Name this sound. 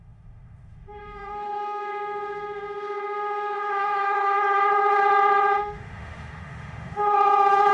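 train horn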